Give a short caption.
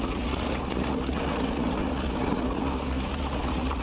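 Mountain bike riding over a rough dirt and gravel trail: a steady rumble of tyres on loose stones with scattered clicks and rattles from the bike, and wind noise on the microphone.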